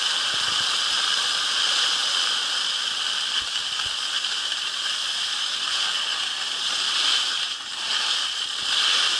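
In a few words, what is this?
skis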